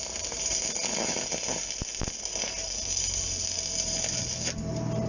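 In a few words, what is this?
welder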